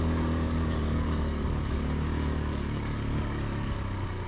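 AKT TTR 200 trail motorcycle's single-cylinder four-stroke engine running at a steady pitch under way, then easing off and going a little quieter about halfway through as the bike slows.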